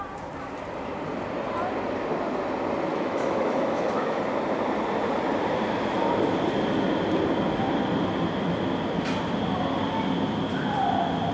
Subway ride from station Hans-Böckler-Platz to station Venloer Str./Gürtel
Tram ride from station Eifelstrasse to station Rudolfplatz. Tram changes to subway after 2 station.
Recorded july 4th, 2008.
project: "hasenbrot - a private sound diary"
Cologne, Germany